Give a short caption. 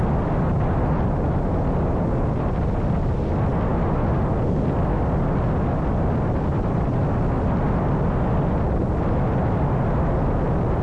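Steady low rumble and rush of a motorcycle cruising at constant speed on open road, mostly wind buffeting the bike-mounted camera's microphone mixed with engine and road noise.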